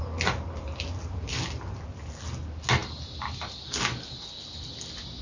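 Plastic spatula stirring yogurt through shredded lettuce, corn and chicken on a metal tray: faint wet squishing with a few sharp clicks, the loudest about two and a half seconds in.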